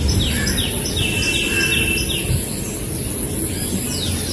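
A bird calling a run of short falling notes, about two or three a second, over a low steady outdoor rumble. The run stops about halfway through, and a few more notes come near the end.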